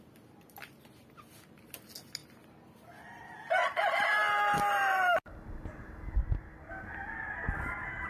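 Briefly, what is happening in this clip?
Roosters crowing.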